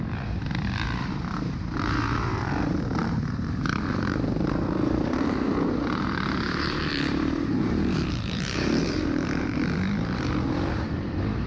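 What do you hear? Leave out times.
Dirt bike engine ridden hard on a motocross track, revving up and falling back again and again as the throttle opens and closes through corners and jumps.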